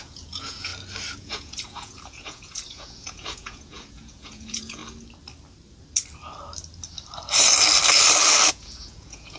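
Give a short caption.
Close-miked eating of spicy champon noodles: wet chewing and small mouth clicks, broken by several loud slurps of noodles into the mouth.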